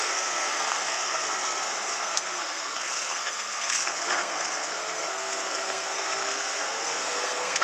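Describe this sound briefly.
Small motorboat's engine running at speed, a steady whine under the rush of wind and water past the hull.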